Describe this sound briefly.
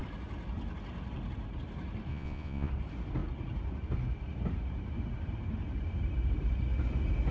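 Diesel-hauled heritage passenger train passing slowly below, a steady rumble of coaches on the rails.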